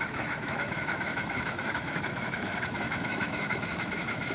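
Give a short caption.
A 1900s vertical steam launch engine running steadily, a fast even beat that holds the same speed throughout.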